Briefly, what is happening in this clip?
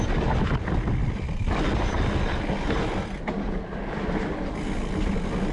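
Specialized Turbo Levo electric mountain bike being ridden along a dirt trail: steady rushing and rolling noise with rattling from the bike.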